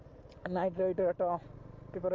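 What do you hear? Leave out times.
Motorcycle engine running under way, with steady wind and road noise from the rider's seat.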